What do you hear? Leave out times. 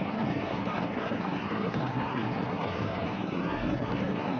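High-wing single-engine light airplane in cruise flight, heard from outside on the wing: a steady engine and propeller drone under a heavy, even rush of airflow over the microphone.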